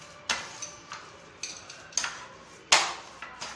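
A spoon stirring a thick bread-and-rava dosa batter in a ceramic bowl, knocking against the bowl's side in irregular clinks about every half second, the loudest a little after two and a half seconds in.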